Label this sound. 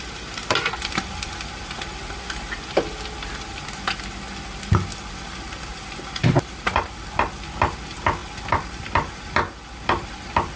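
knife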